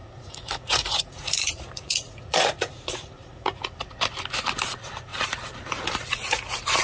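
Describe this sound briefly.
A small cardboard gift box is handled, unsealed and opened by hand.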